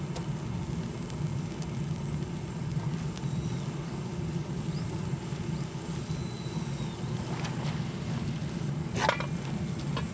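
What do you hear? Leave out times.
Wooden spatulas scraping, chopping and clicking against a large cast-iron cauldron-lid griddle as rice is stir-fried in leftover pork-bone stew, with a frying sizzle, over a steady low rumble.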